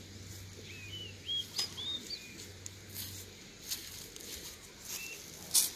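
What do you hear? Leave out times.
Footsteps and rustling through dry grass and brush, in uneven crackling strokes, with small birds chirping now and then.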